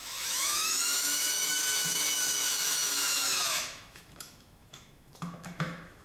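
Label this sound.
cordless drill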